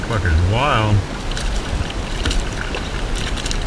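A man's wordless voice rising and falling for about a second, then scattered sharp splashes and clicks as a hooked speckled trout thrashes at the surface beside a plastic kayak.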